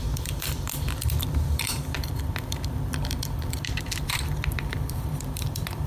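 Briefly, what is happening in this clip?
Plastic Lego bricks clicking as small round pieces are pressed onto the studs of a model and the bricks are handled: irregular sharp clicks and taps, a few louder snaps among them.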